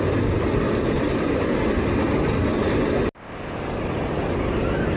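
Steady rush of water pouring through the open gates of Lake Lavon Dam's spillway and churning white below it. The sound breaks off for an instant about three seconds in and comes back duller.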